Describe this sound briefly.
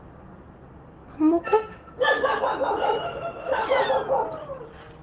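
A cat meowing.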